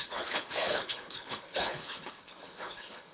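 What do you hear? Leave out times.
Dogs vocalizing excitedly in short, high bursts during rough play with a person.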